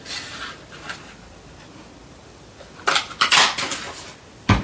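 A handheld craft paper punch cutting a stamped strawberry out of cardstock: a crunch and sharp clacks about three to three and a half seconds in, then two more sharp clacks near the end. Faint paper rustling comes before.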